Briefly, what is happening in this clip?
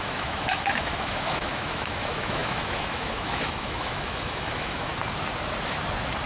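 Steady high-pitched chirring of insects in grass, swelling now and then. A few short clicks and rustles stand out.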